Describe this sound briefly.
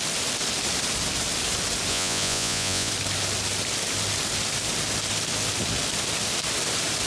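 Heavy rain pouring down: a steady, dense hiss of rain on the wet street and roofs.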